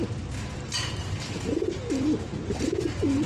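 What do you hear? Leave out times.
Racing pigeons cooing: four low, rolling coos, with a few sharp clicks among them.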